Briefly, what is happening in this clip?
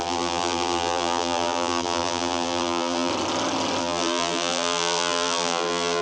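Lifted mud truck's engine running loud and hard, its pitch wavering.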